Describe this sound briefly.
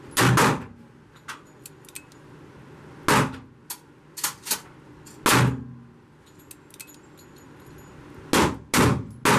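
An irregular string of loud gunshots echoing around a shooting range, about a dozen of them, with fainter shots in between. Some are likely .38 Special rounds fired from a Smith & Wesson Model 586 revolver.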